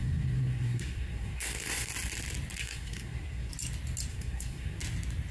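Burning wax candle crackling: a brief sputtering crackle about one and a half seconds in, then scattered faint pops and clicks from the flame.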